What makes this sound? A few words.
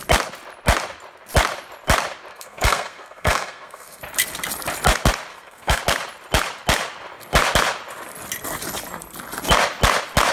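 pistol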